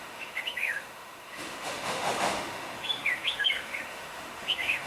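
Red-whiskered bulbuls singing short, quick warbling phrases: three bursts, about half a second in, around three seconds in (the loudest), and near the end. A brief noisy swish comes between them, about two seconds in.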